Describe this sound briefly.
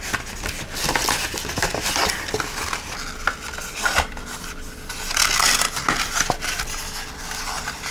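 Dry bamboo sheaths crackling and rustling as they are folded by hand.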